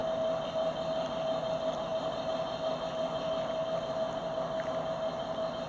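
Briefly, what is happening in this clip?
M62 diesel locomotive's two-stroke V12 engine idling, with a steady high whine held over the engine's rumble.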